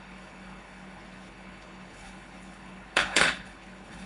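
Two quick clinks of a small hard tool knocking against the work surface about three seconds in, over a faint steady hum.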